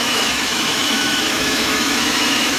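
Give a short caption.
Xiaomi robot vacuum running across a hard floor: a steady hum from its suction fan and brushes.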